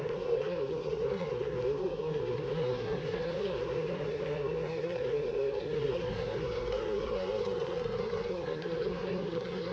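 FPV quadcopter's motors and propellers whining, several close tones wavering up and down in pitch as the throttle changes.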